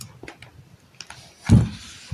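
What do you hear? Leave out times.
Soft handling noises as monofilament fishing line is pulled tight into a knot on a tabletop: a few short rubbing rustles and a small click.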